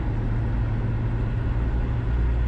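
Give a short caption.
Steady driving noise of a vehicle cruising on a highway: a constant low rumble of engine and tyres on the road.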